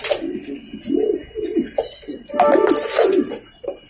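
Reverse Wing (Magpie) Pouter pigeons cooing: a steady run of low, throaty, repeated coos. A few sharp clicks come about two and a half to three seconds in.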